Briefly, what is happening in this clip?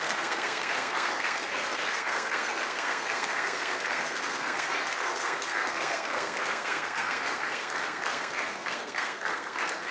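Congregation applauding.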